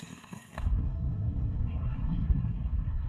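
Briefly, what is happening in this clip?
Horses breaking from metal starting gates.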